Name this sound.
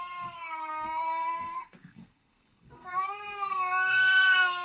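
cat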